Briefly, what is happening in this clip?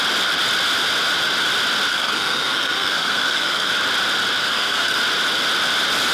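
Steady, loud rush of airflow over a camera mounted on the fuselage of a Nimbus-2 sailplane in gliding flight, a constant hiss with a high, whistling edge.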